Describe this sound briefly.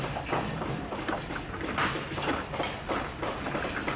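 Two high-heel footsteps on a wooden floor.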